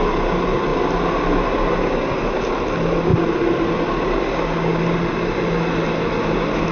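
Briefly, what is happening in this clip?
Personal watercraft engine and jet pump running under load to power a flyboard, a steady drone with a low hum that shifts slightly in pitch, over churning, spraying water.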